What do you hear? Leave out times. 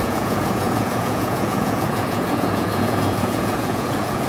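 Steady low background hum with hiss, unchanging throughout, with no distinct handling sounds standing out.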